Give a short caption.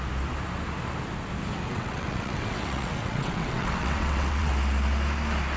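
Busy road traffic: a stream of motorcycles and cars passing close by.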